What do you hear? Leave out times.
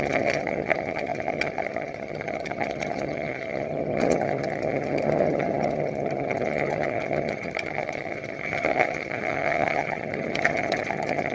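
Mountain bike riding down a dirt downhill trail: a steady rumble of tyres rolling over dirt, with frequent rattles and knocks as the bike goes over bumps.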